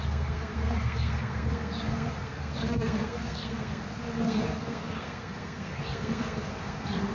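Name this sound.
honey bee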